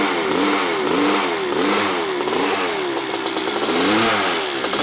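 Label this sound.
motorcycle engine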